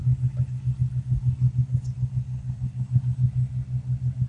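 Far-off diesel engines of two 1545 combine harvesters running steadily while harvesting rice, a low hum with a fast, even pulse.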